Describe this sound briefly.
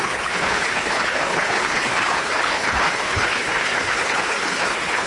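A large audience applauding, steady clapping throughout.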